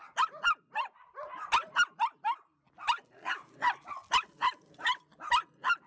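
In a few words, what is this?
dog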